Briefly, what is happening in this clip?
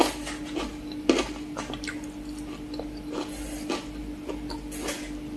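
Close-up eating sounds: chewing and biting on rice, vegetable curry and crunchy cucumber-and-tomato salad.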